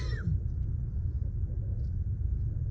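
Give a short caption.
Steady low rumble of a car driving on a snow-covered road, heard from inside the cabin.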